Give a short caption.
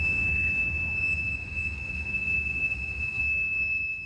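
Train rolling around a sharp curve, its wheel flanges squealing in one steady high pitch over the low rumble of the cars.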